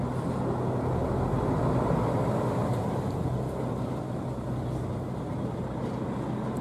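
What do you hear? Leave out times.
Diesel trucks passing by one after another, over steady traffic noise and a constant low engine hum. The sound swells as each goes by.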